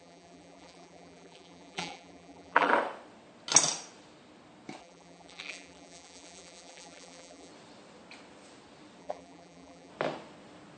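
Several separate clinks and knocks of kitchen items (a knife, a small glass jar, salt and pepper shakers) being picked up and set down on a tiled countertop, the loudest about three and a half seconds in.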